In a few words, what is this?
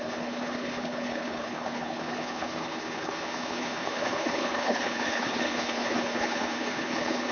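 motorcycle engine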